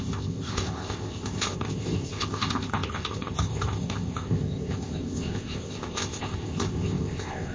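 Wooden popsicle stick stirring acrylic paint and pouring medium in a paper cup, faintly and irregularly ticking and scraping against the cup's sides and bottom.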